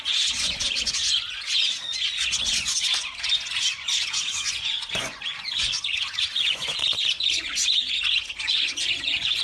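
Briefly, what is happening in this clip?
A flock of budgerigars chirping and chattering all together without a break, a dense high twittering.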